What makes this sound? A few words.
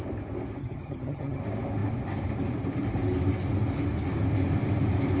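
train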